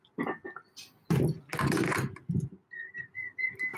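A person whistling a run of about six short notes, each on a steady pitch and stepping slightly upward, near the end. Two loud, hissing noisy bursts come about a second in.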